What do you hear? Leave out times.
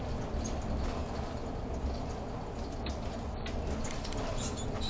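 Irisbus Crossway LE 12M bus driving, heard from inside the driver's cab: a steady low engine and road rumble with scattered rattles and clicks.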